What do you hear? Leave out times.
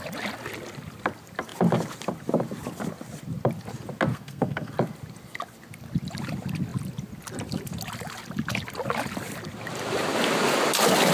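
Kayak paddling: double-bladed paddle strokes splashing in the river, with irregular knocks of the paddle against the boat.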